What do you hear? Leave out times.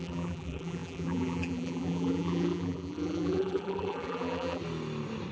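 Offroad competition buggy's engine revving up and down again and again as it drives through the muddy course, its pitch rising and falling in repeated swells.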